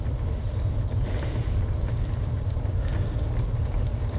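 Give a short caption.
Steady low rumble of wind buffeting the microphone on a moving bicycle, with road noise underneath.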